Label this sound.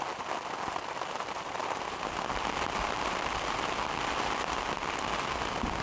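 rain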